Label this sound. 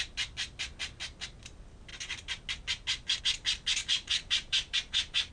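pen on paper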